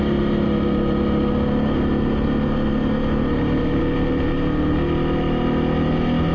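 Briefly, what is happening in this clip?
A vehicle's engine running steadily while driving along a road, its pitch drifting slowly up and down as the revs change.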